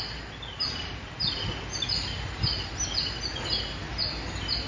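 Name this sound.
bird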